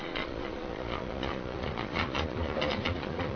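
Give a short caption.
Tigercat 234B knuckleboom log loader's diesel engine running steadily.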